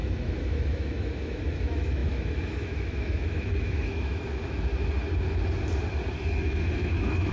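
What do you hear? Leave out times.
Athens metro line 3 train approaching through the tunnel into an underground station: a steady low rumble.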